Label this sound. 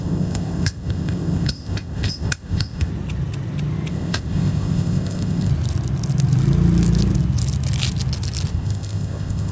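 lighter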